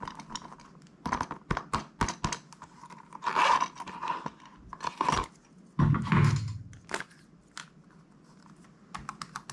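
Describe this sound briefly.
Slime being worked by hand: an irregular run of wet clicks, pops and crackles, with a few louder soft thuds.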